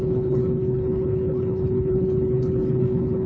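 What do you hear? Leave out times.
Cabin noise of an Airbus A320neo taxiing, heard beside the wing: its Pratt & Whitney PW1127G geared turbofans run at low power as a steady hum with one clear, unchanging mid-pitched tone over a low rumble.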